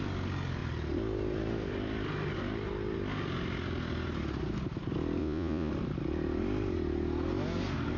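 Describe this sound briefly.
Gas Gas EX250F dirt bike's 250cc four-stroke single-cylinder engine at race pace, its pitch rising and falling continuously with throttle and gear changes through the trail.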